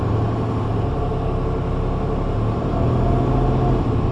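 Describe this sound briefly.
Mercedes-Benz Citaro (C2) G articulated bus under way: engine and drivetrain drone with a steady whine and deep road rumble.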